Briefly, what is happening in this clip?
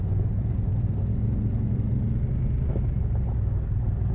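Off-road vehicle's engine running steadily at low speed, a deep, even hum with a few light knocks from the ride over icy, rutted snow.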